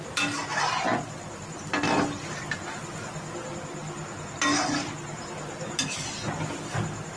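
Tal phuluri (palm-fruit fritters) deep-frying in a wok of hot oil with a steady sizzle. A metal slotted spoon stirs and lifts them, clinking sharply against the aluminium wok about five times.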